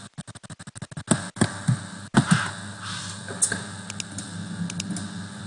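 Computer keyboard keys tapping irregularly, a few louder taps among scattered quieter ones, as a short name is deleted and retyped.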